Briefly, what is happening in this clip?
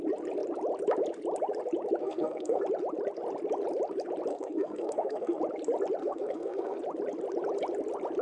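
Aquarium air bubbles bubbling steadily, a dense run of tiny pops with no break.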